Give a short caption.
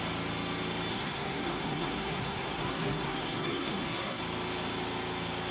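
Homemade bandsaw sawmill cutting through a spruce log: its petrol engine runs steadily under load while the band blade saws through the wood with a steady, even rasp.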